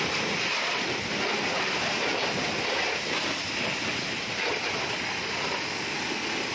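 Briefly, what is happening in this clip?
High-pressure water jet from a spray hose hissing steadily as it rinses a motorbike, splattering on the bodywork and wet ground with louder spatters now and then.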